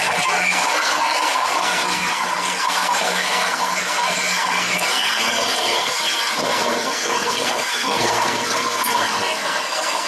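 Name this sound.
blender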